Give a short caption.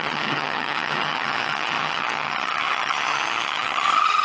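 Motor vehicle engines running and driving by, including an open-top jeep crossing a field.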